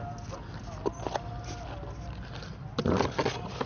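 Light clicks and a short rustling stretch from plastic food boxes and bags being handled on a small folding table, the rustle loudest about three seconds in.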